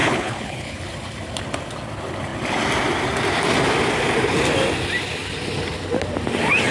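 Small waves washing onto a sandy beach, swelling and easing off twice.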